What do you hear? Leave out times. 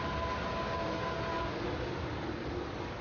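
A JR Freight EH500 electric locomotive passes slowly, hauling a train of oil tank wagons.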